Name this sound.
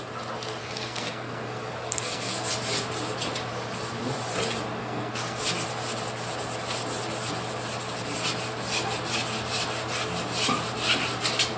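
sandpaper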